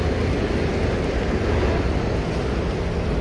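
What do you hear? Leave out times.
Steady city street noise on a wet road: a continuous low traffic rumble under an even hiss.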